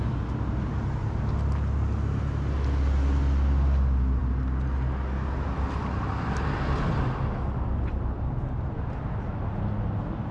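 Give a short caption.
Road traffic: a steady low engine rumble.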